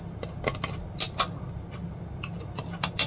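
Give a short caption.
Sprue cutters snipping plastic kit parts off the sprue: a scattering of sharp single clicks.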